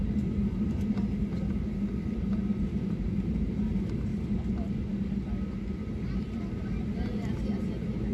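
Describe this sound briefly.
Airliner cabin noise while taxiing.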